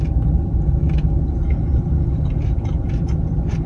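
Steady low rumble and hum inside a parked car's cabin, with faint clicking mouth sounds of someone chewing a bite of quiche.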